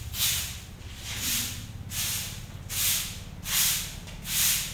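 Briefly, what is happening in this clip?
Short-handled broom sweeping a concrete floor.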